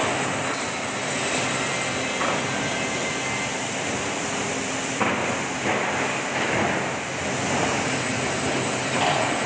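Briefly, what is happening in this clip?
Plywood sanding machine running: a loud, steady industrial noise with small rises and falls and a faint low hum underneath.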